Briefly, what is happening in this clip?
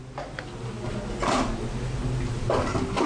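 A few short, sharp clicks and knocks.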